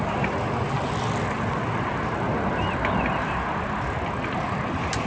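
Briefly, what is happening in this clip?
Bicycle riding along a paved trail: steady rushing wind on the microphone and tyre rumble, with a few faint clicks and rattles.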